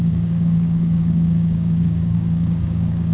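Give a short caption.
Ikarus C42 microlight's engine and propeller running steadily in cruise, heard from inside the cockpit: one deep, even-pitched hum that does not change.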